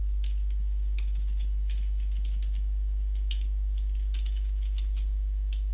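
Computer keyboard keys clicking in irregular, scattered strokes as someone types, over a steady low electrical hum.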